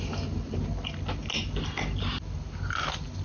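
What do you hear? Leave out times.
Close-up eating of crispy KFC fried chicken wings: many sharp crunches as the breaded coating is bitten, with chewing in between.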